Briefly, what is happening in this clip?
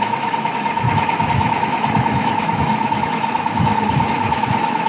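A steady motor-like hum with a constant high whine, unchanging throughout.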